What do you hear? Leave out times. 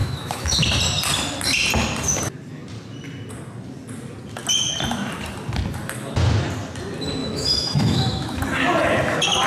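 A table tennis ball clicking back and forth off bats and the table in rallies, in a large sports hall, with voices in the background.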